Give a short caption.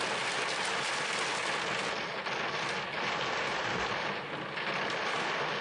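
Heavy rain falling on a car roof and windscreen, heard from inside the car.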